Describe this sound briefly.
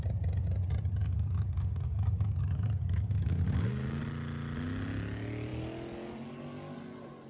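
A drag-racing square-body pickup's engine runs loud and choppy at the starting line.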